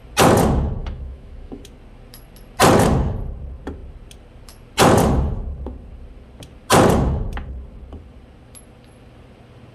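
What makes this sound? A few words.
pistol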